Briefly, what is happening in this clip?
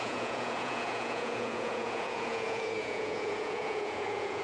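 Seibu 2000-series electric train passing close by, its wheels and motors running with a steady whine that slowly falls in pitch.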